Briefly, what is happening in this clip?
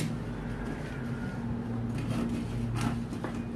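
Scissors cutting through pattern-drafting paper: a long run of irregular snips and paper crackles, over a low steady hum.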